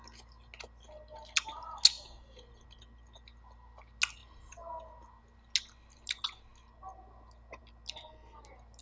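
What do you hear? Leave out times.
Close-miked chewing of roast chicken: wet mouth clicks and smacks come irregularly, about ten sharp ones.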